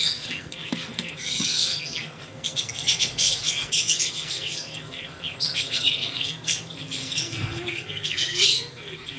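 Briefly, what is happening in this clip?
Caged pet birds in a home aviary chirping and chattering constantly in many short, high calls.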